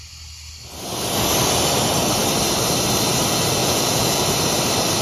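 Repaired Heinz Geniol pressure stove burner running on a pumped tank: nearly quiet at first, then from about a second in a steady hiss of burning vapour that holds evenly. The burner is working again with no leaks after its cracks were brazed.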